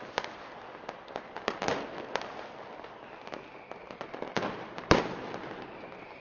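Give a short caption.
Fireworks display: a continuous run of bangs and crackling bursts.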